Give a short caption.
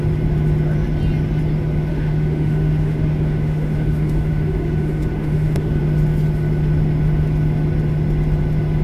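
Steady cabin hum inside a jet airliner as it taxis, its engines running: a constant low drone with a steady hum tone and no change in pitch or level.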